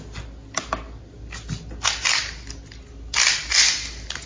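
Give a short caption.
Qiyi MS 3x3 magnetic speedcube being turned fast during a timed solve.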